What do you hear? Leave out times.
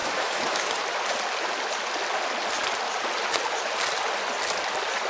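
Fast mountain river water rushing over stones: a steady, even hiss, with a few faint clicks on top.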